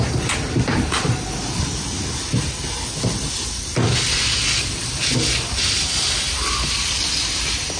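A few light clicks and knocks, then a sharp knock about four seconds in, followed by the steady hiss of water spraying from a garden hose's pistol-grip spray nozzle.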